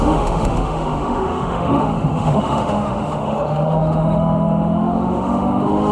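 BMW E92 M3's V8 engine running under lapping load: the engine note falls, with two short sharp sounds about two seconds in, then climbs steadily again as the car accelerates.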